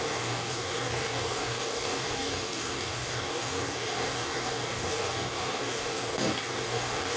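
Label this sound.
frying pan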